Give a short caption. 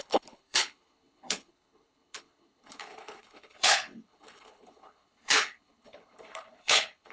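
Small metal magnetic balls snapping together in sharp clicks as strips and chains of balls are laid onto a slab of balls, with short quiet gaps between snaps.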